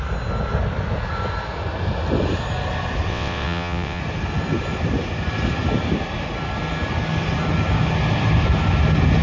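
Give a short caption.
Farm harvest machinery running steadily, with wind buffeting the microphone.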